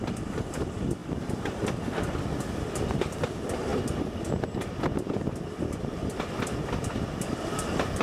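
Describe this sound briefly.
Steam-hauled train's carriages running along the track, a steady rumble with the clickety-clack of wheels over rail joints, heard from an open carriage window.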